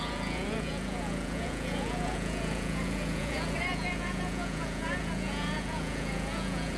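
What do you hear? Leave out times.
A small engine runs steadily, a constant low drone, under several people talking.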